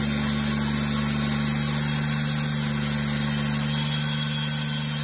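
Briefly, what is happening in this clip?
Portable bandsaw mill's engine running at a steady speed while the blade saws through a large ash log.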